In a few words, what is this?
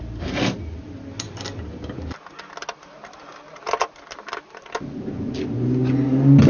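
power tool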